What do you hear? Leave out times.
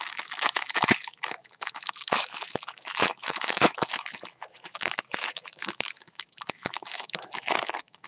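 Foil football-card pack being torn open and crinkled by hand.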